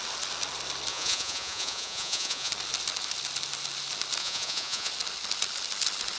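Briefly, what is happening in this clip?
Stick (MMA) welding arc on steel plate.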